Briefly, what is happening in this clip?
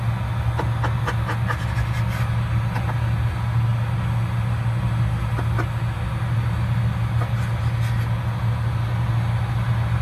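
Steady low machine hum throughout.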